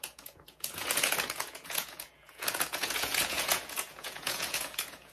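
A Doritos chip bag crinkling as it is pulled out and handled: dense crackling in two bursts, the first starting just over half a second in and the second from about two and a half seconds in.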